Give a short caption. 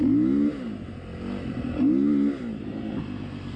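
Off-road vehicle's engine running under way on a dirt trail, its revs rising and falling repeatedly with throttle and gear changes.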